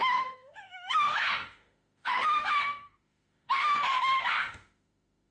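Italian Greyhounds barking in four short, high-pitched bouts about a second apart, with a brief whine between the first two, which the owner takes for happy excitement.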